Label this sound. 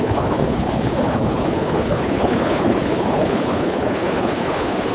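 ocean waves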